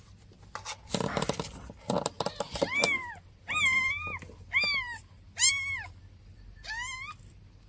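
Newborn kitten mewing: about five short, high-pitched cries from about two and a half seconds in, each rising and falling in pitch. Before them, a stretch of rustling and shuffling as the mother cat shifts on cardboard.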